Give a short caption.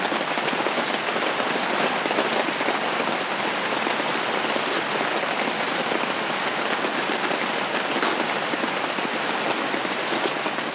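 Steady rain falling, an even hiss of many drops without a break.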